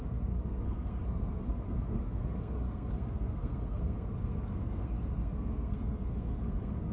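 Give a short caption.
Steady road and engine rumble of a truck driving on the highway.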